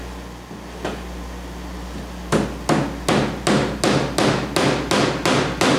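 Hammer driving a tack through folded canvas into a wooden stretcher bar at a corner: a single tap, then a quick, even run of about ten taps, close to three a second.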